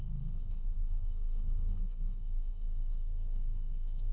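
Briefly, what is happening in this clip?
Low, steady rumble of a Jeep Cherokee KJ's engine and drivetrain, heard from inside the cabin as the vehicle crawls slowly up a sandy track.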